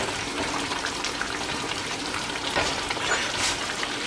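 Thick mustard fish curry sizzling in a nonstick pan as a wooden spatula stirs through it. A few short knocks come from the spatula against the pan, near the start and twice near the end.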